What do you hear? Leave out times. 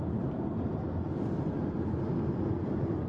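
Steady road and tyre noise inside a car's cabin while driving at motorway speed: an even, low rumble.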